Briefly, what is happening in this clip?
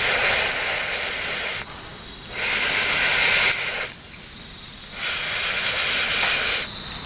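A wood fire being fanned by breath blown through a long metal fire-blowing pipe.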